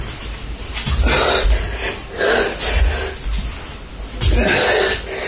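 A man breathing hard while exercising, with several sharp, noisy exhalations about a second or so apart; the strongest comes about three-quarters of the way through.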